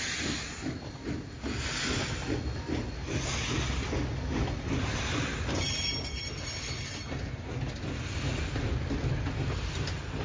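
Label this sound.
steam train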